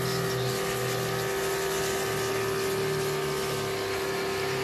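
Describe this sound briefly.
An engine running steadily at one constant speed, giving an even hum.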